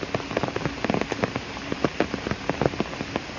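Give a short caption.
Steady rain falling on a pond, with many sharp, irregular raindrop taps close by.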